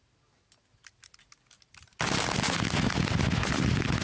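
A line of Böllerschützen firing black-powder hand-held salute guns (Handböller) in a running volley along the line. A few faint distant cracks come first; then, about two seconds in, it turns abruptly into a loud, dense rattle of many overlapping bangs that keeps going.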